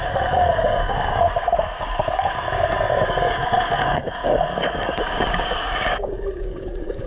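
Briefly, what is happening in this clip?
Underwater sound through a camera housing: a steady hum with gurgling water and bubbles, and a couple of brief knocks early on.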